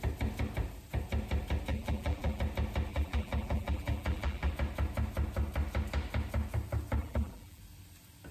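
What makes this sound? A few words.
potato slicing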